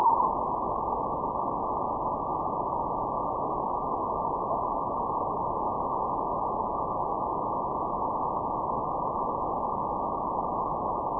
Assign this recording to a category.
Sound effects > Animals